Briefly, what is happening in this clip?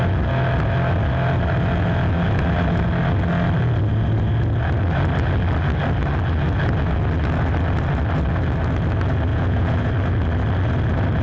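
APBA 5-litre inboard hydroplane's V8 engine running steadily at speed, heard loud from the cockpit as a constant deep drone.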